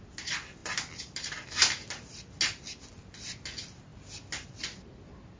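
Two 3.5 mm knitting needles clicking and scraping faintly against each other and the yarn as knit stitches are worked, an uneven run of short ticks, two or three a second, that stops near the end.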